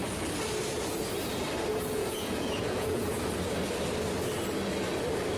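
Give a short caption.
Covered hopper cars of a freight train rolling past at speed: a loud, steady rumble of steel wheels on rail with a light clickety-clack, and a thin steady tone from the wheels that fades in and out.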